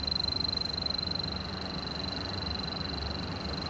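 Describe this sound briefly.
Bacharach H-10 refrigerant leak detector giving its steady high-pitched tone while its probe is passed over the new valve's brazed joints, with no alarm: no refrigerant leak is being picked up. A steady low hum runs underneath.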